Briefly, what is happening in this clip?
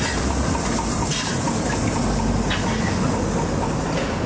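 Steam-hauled train running on the rails: a steady rumble with many short, sharp clicks from the wheels on the track.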